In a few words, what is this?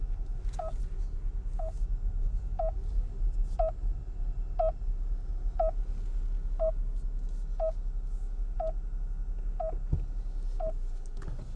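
tracking receiver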